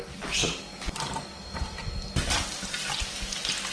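Sliced garlic tipped from a wooden chopping board into hot olive oil in a frying pan, sizzling, with a few light knocks of the board and pan.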